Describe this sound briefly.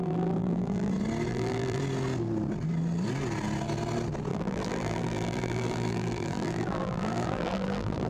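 Drift car engine, heard from inside the cabin, revving hard and rising and falling in pitch again and again through the slides, with tyres squealing.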